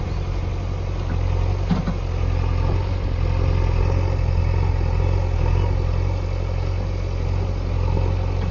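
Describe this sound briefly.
Diesel engines of a tractor and a JCB backhoe loader running steadily at idle, an unbroken low hum.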